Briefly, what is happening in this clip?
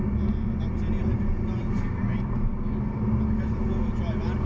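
Steady engine and road drone heard inside the cabin of a modified Skoda Octavia vRS Mk1 with a hybrid turbo, cruising at an even pace with no hard acceleration.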